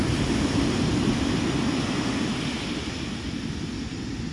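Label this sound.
ocean surf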